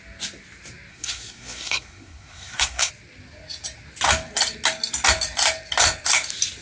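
Pull chain on a 1988 Hunter Passport ceiling fan being tugged: a run of sharp clicks and chain rattles, densest in the second half, some with a short bright ring.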